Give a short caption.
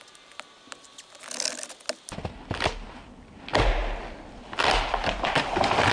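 Hand saw cutting through a standing, partly rotten (punky) dead tree, heard as separate rasping strokes.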